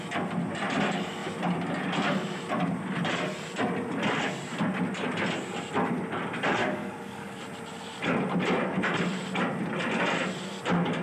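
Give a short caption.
Hydraulic excavator's diesel engine running under load while its chipping blade chops a felled oil palm trunk.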